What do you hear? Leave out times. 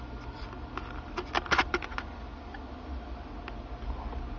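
Steady low hum of a desktop computer's cooling fans, with scattered sharp clicks and knocks.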